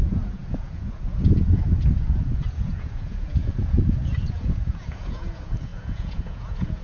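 Hoofbeats of a horse cantering on a sand arena, under a low rumble, growing fainter in the second half.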